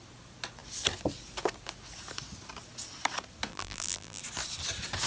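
Collector cards and the camera being handled: faint scattered clicks and scrapes, with a louder rubbing noise near the end.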